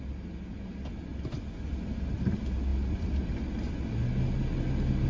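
A car's low, steady rumble heard from inside the cabin, with a few faint clicks. About four seconds in, a steady low drone sets in.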